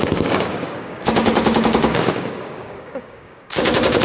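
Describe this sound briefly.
M240 7.62 mm belt-fed machine gun firing seven bursts of rapid shots.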